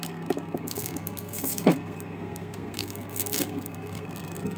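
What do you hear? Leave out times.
Plastic and foil sweet wrappers crinkling and tearing as hard candies, toffees and a wafer bar are unwrapped by hand, with scattered sharp clicks and crackles.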